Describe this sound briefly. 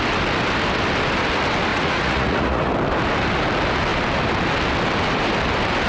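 Loud, steady wind rush blasting the microphone of a camera on a motorcycle riding at road speed, drowning out the bike's engine.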